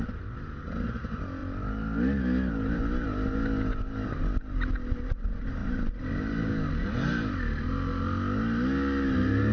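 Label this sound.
motorcycle engine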